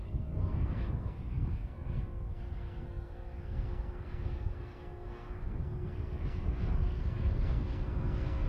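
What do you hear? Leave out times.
Motor and propeller of a radio-controlled Seagull Junkers Ju 87 Stuka scale model in flight, running at a steady pitch.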